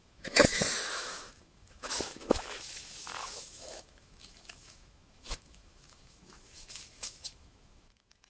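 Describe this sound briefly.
Soft paper packaging wrap rustling and crinkling as it is peeled off AirPods Max headphones, with scattered light clicks and taps.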